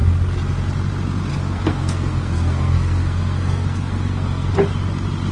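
Bobcat E42 compact excavator's diesel engine running steadily while the arm and bucket dig, with a few short knocks about one and a half and four and a half seconds in.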